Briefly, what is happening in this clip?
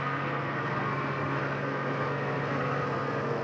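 Peterbilt semi truck's diesel engine idling steadily.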